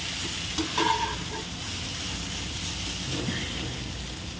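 Grated sweet potato sizzling gently in ghee in a kadhai, with a steel spatula stirring and scraping against the pan a couple of times about a second in.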